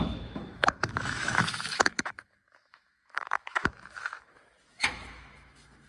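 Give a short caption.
A 1967 Chevrolet Camaro's steel hood being worked open.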